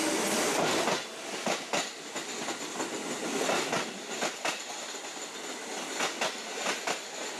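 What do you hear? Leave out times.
R68A subway train rolling slowly along the platform.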